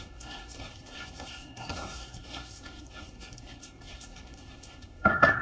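Uncooked rice grains being stirred and scraped around a pan with a wooden spatula as they toast, a soft rustling scrape. Near the end comes a short, louder high-pitched cry.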